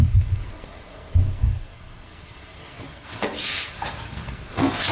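Handling noise: low bumps and a knock as the camera is moved and set down, then two brief rustles.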